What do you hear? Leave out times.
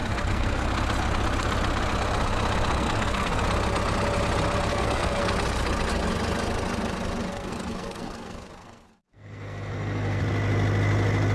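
1942 Silver King Model 41 tractor engine running as the tractor is driven, growing fainter as it pulls away.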